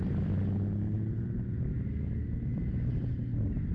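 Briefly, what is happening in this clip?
A procession of motorcycles accelerating past one after another, each engine's pitch rising as it revs up through the gears.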